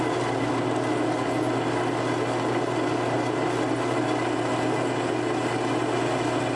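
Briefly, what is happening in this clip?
Drill press running steadily, its twist bit boring into a steel bar.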